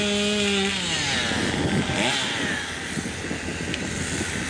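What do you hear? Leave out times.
Chainsaw cutting through a fallen tree's trunk and limbs.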